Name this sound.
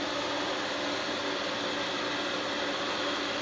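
background noise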